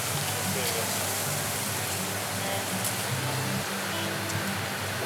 Nida, Lithuania - Near a hotel
Recordist: Anita Černá
Description: Recorded near a hotel. Guitar playing far away, insects and wind noises. Recorded with ZOOM H2N Handy Recorder.